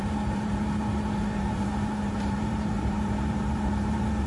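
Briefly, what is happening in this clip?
De Havilland Canada Dash 8 Q400 turboprop engines and propellers running, heard from inside the cabin as a steady drone with one strong hum over a low rumble and hiss.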